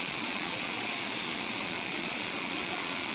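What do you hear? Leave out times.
Several ground fountain fireworks burning at once: a steady, even hiss that does not let up.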